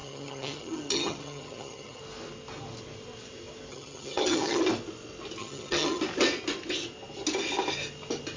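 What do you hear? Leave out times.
Kitchen clatter of metal pots and utensils.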